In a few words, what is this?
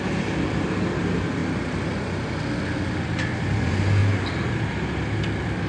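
tornado siren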